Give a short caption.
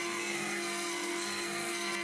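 Steady drone of a running electric motor, a held hum under a whirring hiss, with no cutting heard.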